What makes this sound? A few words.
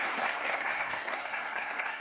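applause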